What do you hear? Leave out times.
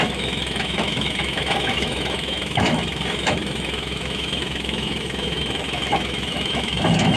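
SANY SY220C hydraulic excavator's diesel engine running under load, with irregular clanks and scrapes as the steel bucket digs into rocky earth and stone.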